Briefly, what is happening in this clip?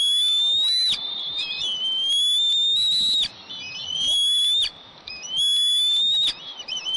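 Bald eagle eaglets begging for food.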